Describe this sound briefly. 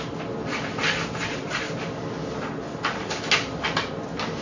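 Plastic squeegee rubbing in short, irregular strokes over a 3M adhesive sheet being pressed onto a metal plate.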